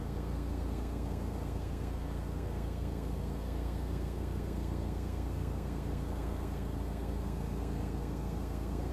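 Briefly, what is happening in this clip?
ATV engine running at a steady pitch while driving through fresh snow to break a trail.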